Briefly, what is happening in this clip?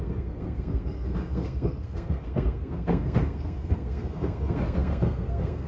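Tobu 10080/10050-series electric commuter train running on the rails, heard from inside the carriage: a steady low rumble with irregular clacks of the wheels over rail joints and points.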